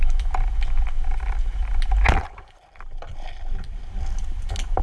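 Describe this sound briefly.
Underwater sound picked up through a camera's waterproof housing while diving: a steady low rumble of moving water with scattered clicks and knocks.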